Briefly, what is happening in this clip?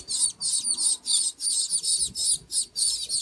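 Gouldian finch nestlings begging.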